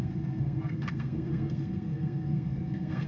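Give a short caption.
Steady cabin drone of a Boeing 777-300ER airliner in flight, engine and airflow noise heard from inside the cabin at a window seat: a low rumble with a faint steady whine above it.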